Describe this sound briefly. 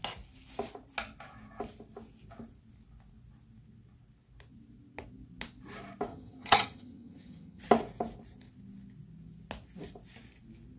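Hands handling small cloth toy uniform pieces and accessories: fabric rustling and scattered small clicks and knocks.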